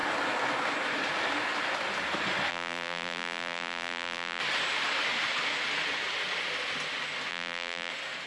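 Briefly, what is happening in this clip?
Hornby Railroad 00 gauge model of an LNER P2 steam locomotive running on the layout's track with its rake of four model coaches.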